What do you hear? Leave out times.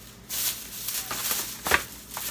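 Thin plastic grocery bag rustling and crinkling as items are pulled out of it, with a few sharper crackles.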